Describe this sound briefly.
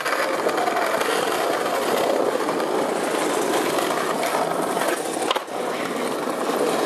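Skateboard wheels rolling over rough sidewalk pavement with a steady gritty roar, broken several times by sharp clacks of the board's tail popping and the board landing during flatground tricks.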